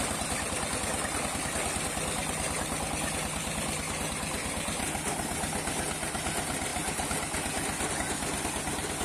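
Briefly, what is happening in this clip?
Motorised paddy thresher running steadily under load as rice sheaves are fed into its drum: an engine's fast, even beat with a constant high whir from the spinning threshing drum.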